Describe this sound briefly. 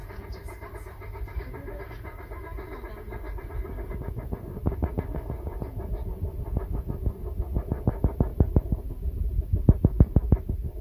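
Steam locomotive working hard: a low rumble.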